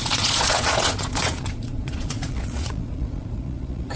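Foil wrapper of a Pokémon card booster pack crinkling as it is torn open by hand, busiest in the first second and a half, then dying down to quieter handling.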